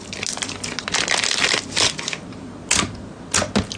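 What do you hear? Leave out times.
A slime-filled plastic bag squeezed in the hands, giving sparse crinkles and small clicks. After a short break, foam-bead slime (floam) is kneaded and pulled, a loud, dense crackling crunch that runs on without letup.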